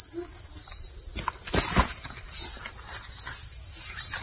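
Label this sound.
insects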